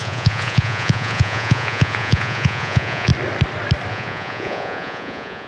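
A large congregation applauding over a steady beat of loud thumps, about three a second, which stops about three and a half seconds in; the applause then fades away.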